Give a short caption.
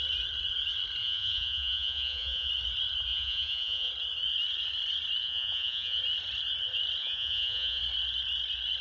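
A dense spring chorus of spring peepers: countless high, short, rising peeps overlapping into one steady ringing chorus. A low rumble runs underneath.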